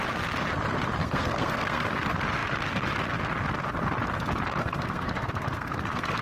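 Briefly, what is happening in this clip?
Royal Enfield Bullet single-cylinder motorcycle running under way, its rapid thumping mixed with steady wind rush on the microphone.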